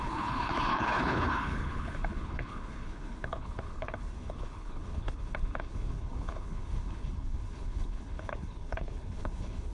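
Wind rumbling on the microphone of a camera carried on a moving bicycle, with scattered irregular clicks and creaks from the bike. A louder rush of noise swells and fades in the first two seconds.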